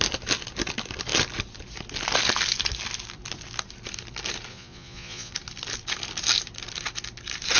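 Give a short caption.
Foil trading-card pack wrappers being torn open and crinkled by hand, in irregular bursts.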